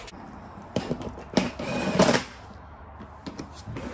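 Cordless drill-driver running in a few short bursts, driving fixings to secure a fog light into a plastic bumper, with clicks and knocks from handling the bumper in between.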